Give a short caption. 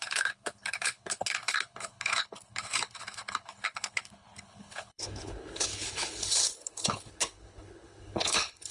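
A run of light clicks and knocks as a timber board is handled and measured with a tape measure.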